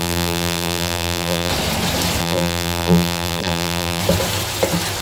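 Scrambled egg and sardine mixture sizzling in a nonstick frying pan as a spatula stirs it, with a steady frying hiss and about seven short scrapes and taps of the spatula against the pan.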